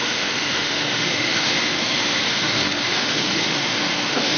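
Several battery-powered TrackMaster toy trains running together on plastic track: a steady whir of small electric motors and gears.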